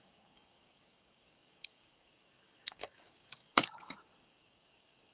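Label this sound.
craft supplies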